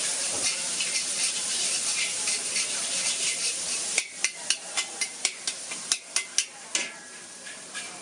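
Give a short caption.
Mee goreng noodles sizzling in a hot wok as they are stirred and tossed with a metal ladle.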